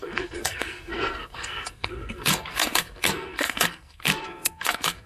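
Foam-dart blasters firing in a Nerf war: a quick string of about nine sharp pops, starting about halfway in. Before them, rustling and scuffing as the player moves.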